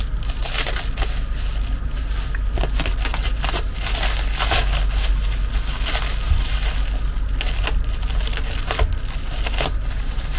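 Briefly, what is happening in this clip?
Plastic stretch wrap being peeled, torn and crinkled off a bed's linear actuator, rustling irregularly throughout. Several sharp knocks.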